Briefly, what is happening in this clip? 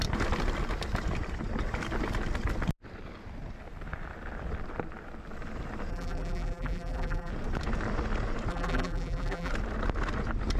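Mountain bike riding fast down a dirt trail: wind buffets the camera microphone over steady tyre noise, with frequent knocks and rattles from the bike over rough ground.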